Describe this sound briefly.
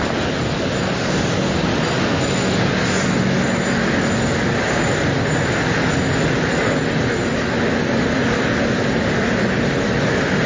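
Ward rotary die cutter line running in production.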